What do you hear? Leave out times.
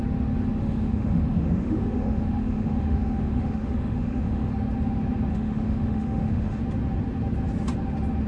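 Airbus A350 cabin noise in the climb after takeoff: the steady rush of airflow and the Rolls-Royce Trent XWB engines, with a constant low hum and a fainter steady higher tone.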